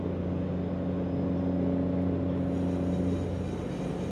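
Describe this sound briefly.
Heavy container-handling machinery running.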